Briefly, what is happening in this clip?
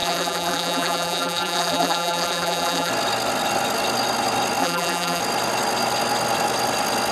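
Kearney & Trecker milling machine running a carbide-insert face mill across a raw cast iron straight edge casting, taking a 30-thousandths cut fed at 10 inches a minute: a steady machining noise.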